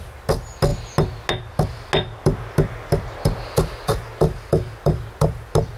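Stone pestle pounding mustard seeds in a stone mortar: a steady, even run of short knocks, about three a second.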